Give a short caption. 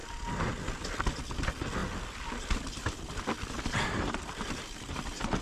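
Mountain bike descending rocky dirt singletrack: tyres rolling and crunching over dirt and stones, with frequent rattles and clunks from the bike over the rough ground and a steady rush of wind on the microphone.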